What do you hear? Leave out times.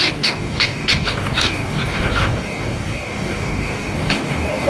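Guineafowl alarm calls.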